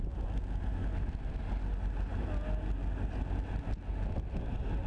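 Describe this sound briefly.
Wind buffeting the microphone over the low, steady rumble of approaching Union Pacific diesel locomotives.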